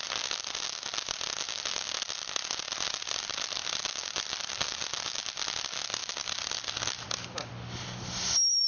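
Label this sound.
firework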